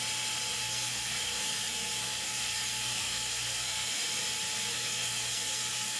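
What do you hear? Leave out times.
Cutter grinder's wheel running against a turning steel bolt in cylindrical grinding: a steady grinding hiss with a constant high whine.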